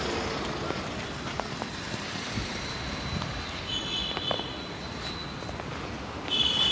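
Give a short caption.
Street traffic noise with vehicle horns sounding.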